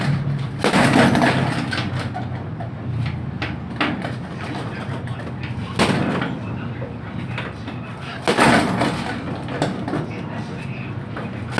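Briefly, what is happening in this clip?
Boxing-gloved punches landing on a heavy punching bag.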